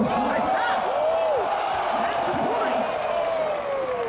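Basketball crowd in the stands: voices shouting and whooping, rising and falling in pitch, over a steady crowd din.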